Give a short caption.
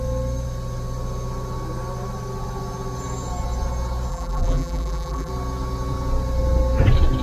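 Liebherr 904 wheeled excavator's diesel engine running steadily, heard from inside the cab, with a steady whine from the hydraulics.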